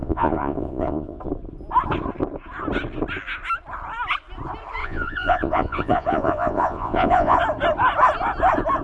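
Dogs yelping and barking in quick, overlapping calls, sparse at first and then dense from about two seconds in.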